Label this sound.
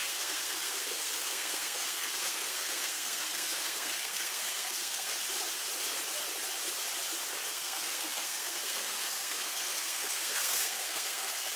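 hiss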